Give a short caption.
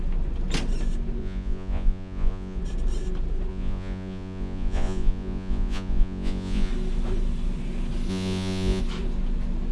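MAN NL283 Lion's City city bus, heard from the driver's cab, with its diesel engine running at low speed as the bus pulls in and stands at a stop.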